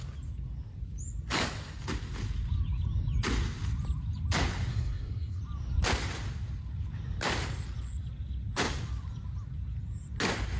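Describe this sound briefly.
Chopping on a cutting board with a knife.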